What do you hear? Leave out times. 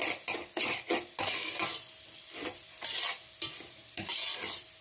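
A spoon stirring semolina as it roasts in margarine in a stainless steel pot, with irregular scrapes and clicks of the spoon against the pot's side and bottom and sizzling from the hot fat.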